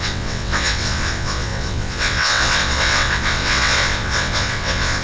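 Plastic packaging on a toy wrestling ring part crinkling as it is handled and cut open, with one sharp snip or rip about two seconds in, over a steady low hum.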